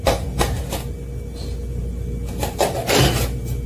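Teaspoon clicking and tapping against a bowl while cardamom powder is added: a handful of light, separate clicks, the loudest about three seconds in.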